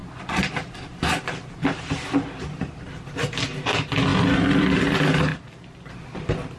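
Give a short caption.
Hands opening a cardboard shipping box and handling its packaging.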